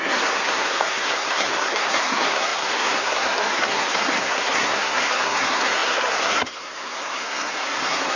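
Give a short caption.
Shallow river rushing over rapids: a steady, full rush of running water.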